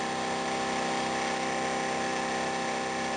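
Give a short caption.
Homemade iron-core axial-flux pulse motor running at a steady speed, giving a continuous electrical whine made of several held tones over a hiss.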